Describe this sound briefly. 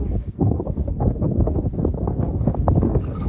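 Strong wind buffeting the microphone: a loud, gusting rumble.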